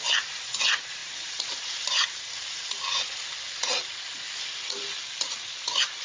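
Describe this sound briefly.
Metal spatula scraping and knocking against a wok while sliced bottle gourd and eggplant are stir-fried, over a steady sizzle.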